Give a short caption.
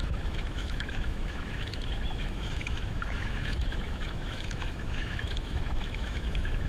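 Kayak paddle strokes: the blades dipping and pulling through calm water with a steady wash of splashes and drips.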